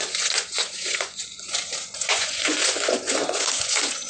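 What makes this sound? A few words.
plastic bag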